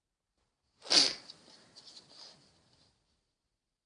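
A person sneezing once, sharply, about a second in, followed by a few fainter sounds.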